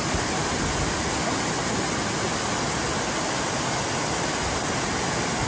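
Steady rushing of water in a mountain stream, an even, unbroken hiss.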